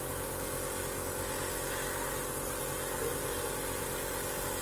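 Small electric motor running with a steady hum over a hiss.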